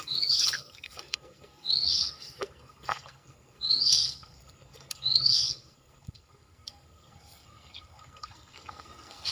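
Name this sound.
bird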